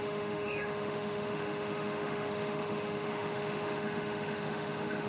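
Belt-driven disc machine running steadily on its electric motor: an even, constant mechanical hum with a steady tone, no change in speed.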